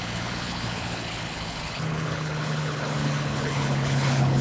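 Classic cars driving slowly past: a Mercedes-Benz 190 SL roadster, then a Jaguar Mk 2 saloon. The Jaguar's straight-six sets in with a steady low engine note about one and a half seconds in, growing louder as it comes by.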